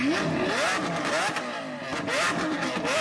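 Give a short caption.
Lamborghini Aventador SVJ's V12 revved hard in quick repeated blips, with sharp cracks between them.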